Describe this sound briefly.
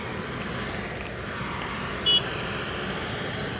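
Steady noise of road traffic.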